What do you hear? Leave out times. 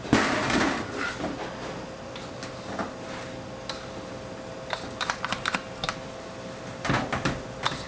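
Irregular knocks, scrapes and clatters of stainless steel bowls as a large mass of bread dough is handled, lifted out of a mixer bowl and set into another bowl, over a faint steady hum.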